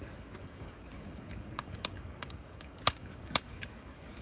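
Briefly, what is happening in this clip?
Wood fire in a campfire grill crackling.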